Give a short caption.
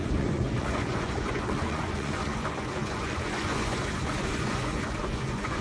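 Rough sea: steady noise of waves and surf with wind buffeting the microphone, swelling a little at times.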